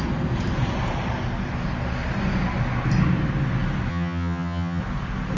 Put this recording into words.
playing the fence to local village sounds in Skoki